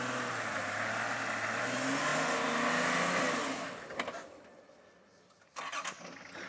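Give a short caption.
A four-wheel-drive's engine revving up and down again and again under load as it works its way up a muddy, rutted track.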